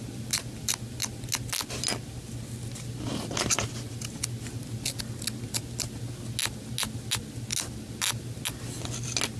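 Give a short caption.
Old moth-eaten felt being torn by hand off a small wooden upright piano action part, a few soft tearing sounds.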